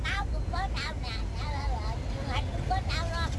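Speech over a steady low rumble of street traffic.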